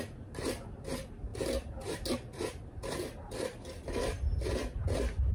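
Snow crunching and scraping in a quick, uneven run of short strokes, about three a second, with a low rumble joining in near the end.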